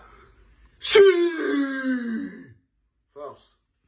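A man's long, drawn-out vocal cry that starts sharply about a second in and slides slowly down in pitch for about a second and a half, then a short vocal sound near the end.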